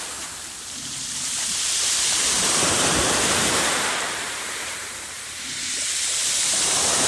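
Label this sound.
ocean waves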